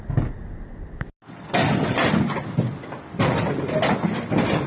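Irregular knocks and metal clangs from the steel roof frame of a tent trailer being pushed loose with a wooden board. The sharpest bang comes about two seconds in.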